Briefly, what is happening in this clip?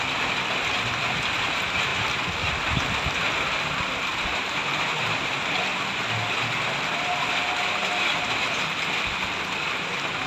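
Steady hiss of rain falling, with a few faint low bumps.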